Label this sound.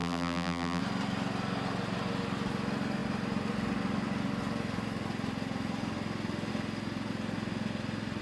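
lawn mower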